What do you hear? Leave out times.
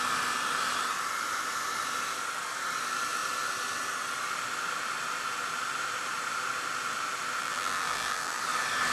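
Hair dryer running steadily: a constant rush of blown air with a thin high motor whine over it.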